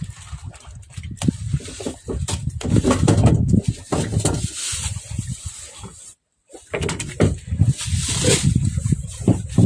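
Irregular knocks and thumps of freshly caught tuna flapping in a plastic bucket and against a wooden boat, over a steady rush of wind and sea.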